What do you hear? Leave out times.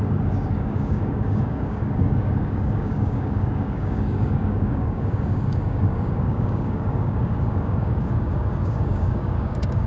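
Steady low road and engine noise heard from inside a car cabin at motorway speed.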